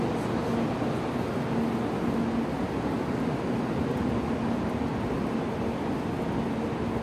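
Steady rushing noise with a low hum from a Kyushu Shinkansen 800 series train standing at the platform.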